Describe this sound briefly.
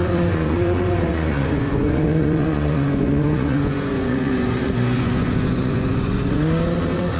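Arctic Cat two-stroke snowmobile engine running under the rider, its pitch rising and falling again and again with the throttle as the sled works along a trail.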